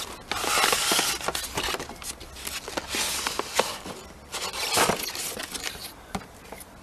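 A cardboard toy box being opened by hand: its flaps pulled back and the packing slid out, with rustling, scraping and a few light knocks.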